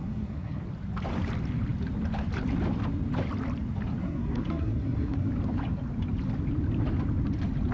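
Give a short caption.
Steady low rumble of wind over choppy lake water around a small boat, with faint scattered ticks.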